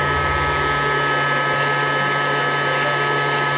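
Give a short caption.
Casdon toy Dyson DC22 cylinder vacuum cleaner's battery-powered motor running steadily as it sucks up polystyrene balls: an even whirring with a constant low hum and a thin steady whine.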